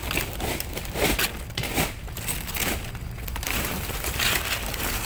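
Dry fallen leaves crackling and rustling as a hand digs through the leaf litter to pick out a mushroom button, with irregular sharp crackles.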